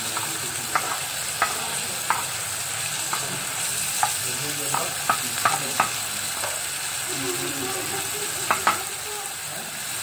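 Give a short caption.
Chopped onions sizzling in ghee in a pan while they brown, stirred with a spatula that scrapes and clicks against the pan at irregular moments over the steady frying hiss.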